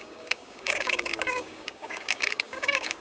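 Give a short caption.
Steel hurricane anchor screw squeaking and clicking in short bursts as it is turned out of its anchor by hand, using two wing nuts locked together as a grip.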